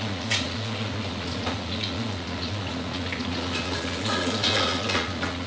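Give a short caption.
Battered chicken wing pieces with lemongrass and kaffir lime leaves deep-frying in a wok of hot oil.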